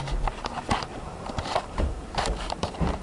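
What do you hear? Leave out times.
Handling noise from a handheld camera held against clothing: rustling and scattered clicks and knocks.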